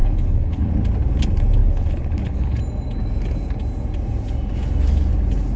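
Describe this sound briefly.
Steady low rumble of a car driving slowly, heard from inside the cabin.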